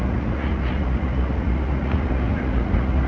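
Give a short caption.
Train of empty two-deck car-carrier wagons rolling past close by, a steady low rumble of wheels on the rails.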